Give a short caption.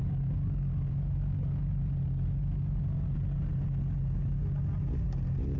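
Motorcycle engine running at a steady idle, with a constant low hum.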